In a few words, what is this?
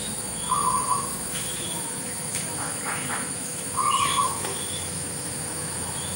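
rooster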